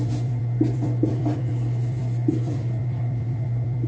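Whiteboard marker writing on a whiteboard: faint scratching of the felt tip with a few light taps, over a steady low hum.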